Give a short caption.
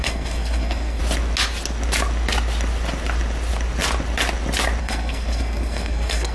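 Tarot cards being shuffled by hand.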